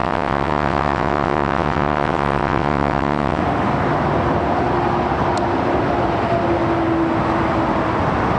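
Boeing 737's CFM56 turbofan engines running at low taxi thrust as the airliner rolls slowly past: a steady, even jet rumble with faint hums and no spool-up.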